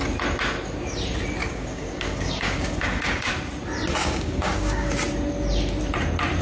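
A small tool scraping and tapping as it spreads a wet white cement and Fevicol paste over a crack in a black Cuddapah stone sink. It makes irregular sharp clicks and a few short scraping strokes.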